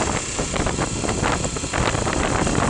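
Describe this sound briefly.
Motorcycle on the move.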